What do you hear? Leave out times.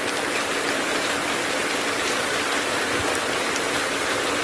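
Pond fountain aerator splashing water steadily, with a steady hum underneath.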